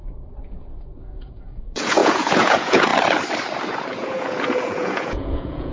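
Wind buffeting the microphone beside a highway, with traffic passing. About two seconds in, a sudden louder, gusty rush of wind and road noise; near the end it turns to a lower rumble as a car goes by.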